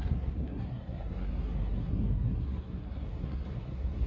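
Fishing boat's engine running steadily with a low, even rumble, with wind on the microphone.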